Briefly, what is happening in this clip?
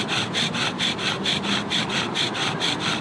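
Bow drill in use.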